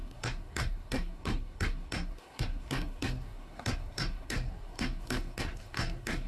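Hammer striking steel pot-support stakes, driving them into the top of a birch log stove in quick light blows of about four a second, with a couple of short pauses. The strikes stop near the end.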